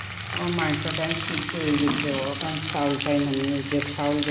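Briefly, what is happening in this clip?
Rice and mutton frying in hot oil in a nonstick pan.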